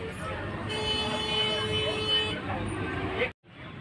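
A vehicle horn sounds one long steady note, held for about a second and a half, over the running noise of a bus in traffic.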